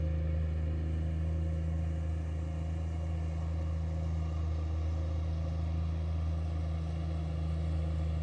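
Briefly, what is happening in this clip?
Ride-on mower's engine running steadily under mowing load.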